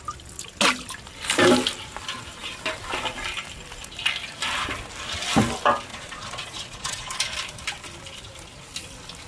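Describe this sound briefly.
Water splashing and sloshing as a ring net trap full of crabs and fish is handled and shaken out into a metal basin, with a few sharp knocks.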